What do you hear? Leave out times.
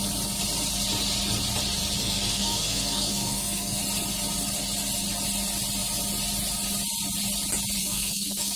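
Tabletop stone wet grinder running: the stone roller turns in the spinning drum, grinding soaked rice and musumusukkai leaves into dosa batter. A steady hiss over a constant low motor hum.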